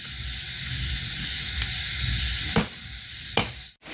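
Two sharp chops of a large knife cutting frog meat down onto a wooden stump chopping block, just under a second apart, past the middle.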